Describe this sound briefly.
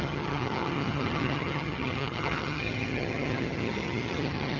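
Heavy road vehicles passing close by: a large cargo truck's engine and tyres rumbling past.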